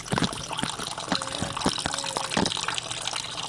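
Water running from a tap while hands are washed and rubbed together under it, with irregular splashing.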